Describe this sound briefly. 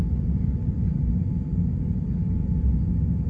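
Steady low rumble heard inside the cabin of an Airbus A350-900 taxiing, its Rolls-Royce Trent XWB engines turning at taxi power, with a few faint steady whining tones above the rumble.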